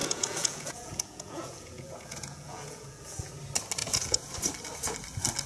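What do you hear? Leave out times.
Footsteps on a hard corridor floor, irregular taps, over a low steady hum.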